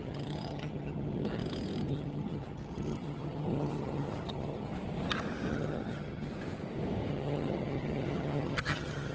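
Wind buffeting the microphone over waves washing against the rocks, a steady rushing noise, with a couple of short sharp clicks about halfway through and near the end.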